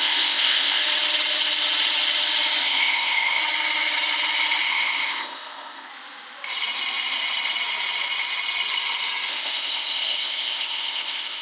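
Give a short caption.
Electric winch motor on a small truck-mounted crane running steadily while hoisting a load of about 60 kg, a loud even whine.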